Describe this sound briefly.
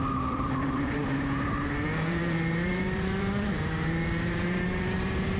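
Rotax DD2 race kart's 125 cc two-stroke engine, heard onboard, revving up on the straights and dropping off into the corners: the pitch climbs steadily and falls away several times, over a steady rush of tyre and wind noise.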